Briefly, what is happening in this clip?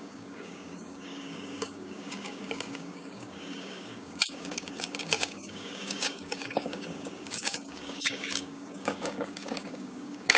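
Clicks, ticks and scraping of a cracked Oppo A3s touchscreen being pried off its frame with a plastic card, the glued screen letting go bit by bit.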